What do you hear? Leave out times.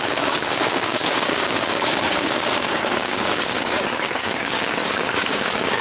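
Steady rain falling, with many individual drops ticking on a surface close by.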